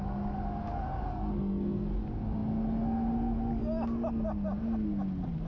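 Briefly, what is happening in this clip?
Mazda MX-5 NC's four-cylinder engine held high in the revs on track.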